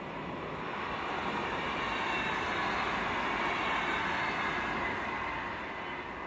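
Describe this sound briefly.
Electric commuter train passing on the track.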